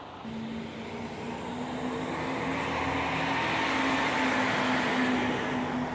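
Heavy diesel trucks passing close: a bobtail semi tractor pulling away, then a rear-loader garbage truck driving by. Engine and tyre noise swell to a peak about three and a half to four and a half seconds in, over a steady engine tone.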